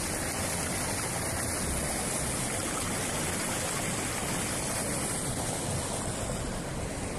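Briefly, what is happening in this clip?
Fast-flowing floodwater of a river in spate: a steady rushing wash of water.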